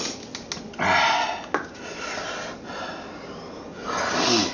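A person blowing hard, hissing breaths in and out through the mouth, about four in a row with the second the loudest, to cope with the burn of a ghost-pepper hot sauce.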